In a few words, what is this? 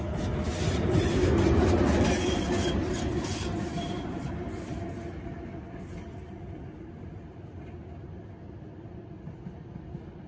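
train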